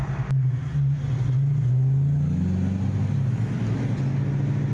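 Fox-body Ford Mustang notchback's V8 exhaust, through Flowmaster mufflers, as the car accelerates; the engine note climbs in pitch about two seconds in, then holds steady.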